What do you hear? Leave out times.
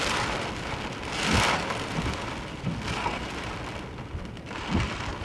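Heavy rain pelting a car's roof and windows, heard from inside the stationary car.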